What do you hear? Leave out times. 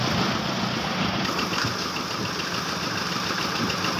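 Engine-driven concrete mixer and bucket-hoist machinery running steadily.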